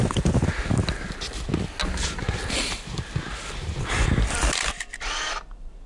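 Scattered clicks and rustles of people handling gear and shifting about in the snow, with a louder rustle just before the sound cuts off abruptly near the end.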